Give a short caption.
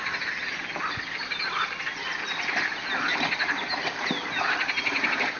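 A chorus of frogs croaking, with birds chirping among them; many short overlapping calls throughout.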